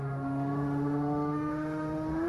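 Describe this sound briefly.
Snowmobile engine running under throttle, its pitch climbing and easing as the rider speeds up and backs off.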